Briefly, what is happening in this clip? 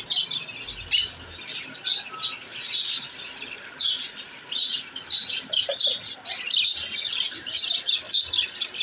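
Several caged budgerigars chirping and chattering in a steady stream of short, high chirps, with bursts of quick warbling.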